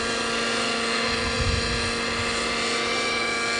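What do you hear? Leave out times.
Knight 50 3D radio-controlled model helicopter in flight: its engine and rotors give a steady whine whose pitch drifts slightly up and down as it manoeuvres.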